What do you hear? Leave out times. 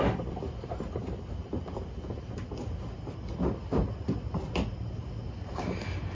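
Plastic headlight assembly being handled and slid into place in a car's front end: irregular knocks, clicks and scraping of plastic on plastic.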